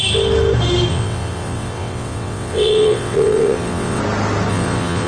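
Mobile phone ringback tone heard through the handset held to the ear: two pairs of short steady beeps about two and a half seconds apart, the Indian-style double ring of an outgoing call waiting to be answered.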